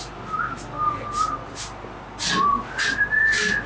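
A man softly whistling a few held notes, the last one higher and longest, with faint short swishes of a broom between them.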